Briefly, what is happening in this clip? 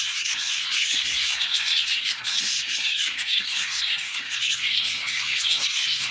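A flock of budgerigars chattering steadily, a dense high twittering with many small clicks and no breaks.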